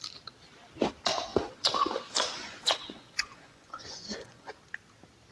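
Close-up crunching and chewing of a crisp bite of apple: a run of sharp crunches between about a half and two and a half seconds in, then softer chewing.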